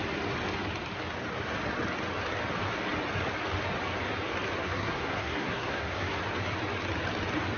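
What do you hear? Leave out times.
H0-scale Märklin model freight trains running past on the layout's track.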